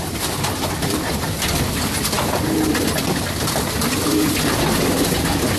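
A flock of young racing pigeons pecking feed off the loft floor, a busy patter of small clicks, with low cooing calls from about halfway through.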